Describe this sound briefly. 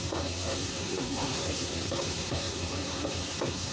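Peppers and meat sizzling steadily as they are stir-fried in an iron wok over a high flame.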